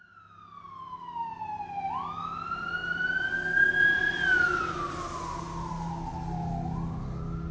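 A wailing siren fading in, its pitch sweeping slowly down and back up in long cycles, over a low steady drone.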